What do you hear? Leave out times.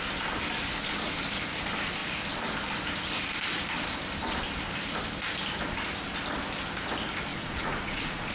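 Onions frying in hot oil in a kadhai: a steady sizzling hiss, the pan still wet with the onions' raw moisture being cooked off. A few sharp clicks of a spatula against the pan.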